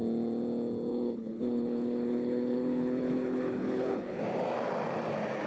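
Off-road racing pickup's engine running hard at steady high revs as it approaches, with a short dip about a second in. As it passes close by, about three and a half seconds in, its pitch drops and a loud rush of noise joins it.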